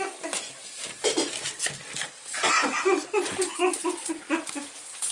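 Puppy whining in a quick run of short, pitched whimpers while it paws and noses at a gap where its ball is stuck, with scattered clicks and knocks from its claws and body against the tile and door.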